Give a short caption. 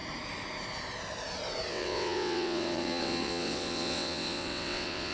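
FMS Super Scorpion RC jet's 90mm electric ducted fan whining in flight as the jet makes two fly-bys.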